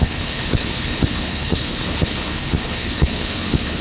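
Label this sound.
hum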